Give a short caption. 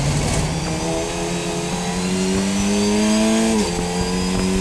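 VW Fun Cup race car engine heard onboard, held at a steady high speed.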